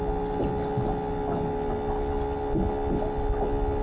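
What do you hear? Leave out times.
Bait tank pump whining steadily, a constant hum with several steady tones.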